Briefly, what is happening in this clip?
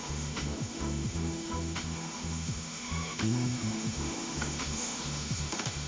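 Tomato wedges sizzling in hot cooking oil in a pot, with a wooden spoon stirring them.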